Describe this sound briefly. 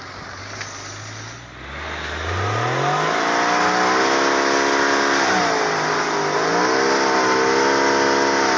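Off-road 4x4 trial vehicle's engine ticking over.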